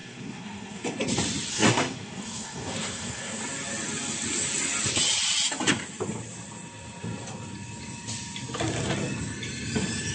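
Toilet paper and kitchen towel rewinding machine running: a steady mechanical hum with a few faint fixed tones, broken by several short, louder swishes.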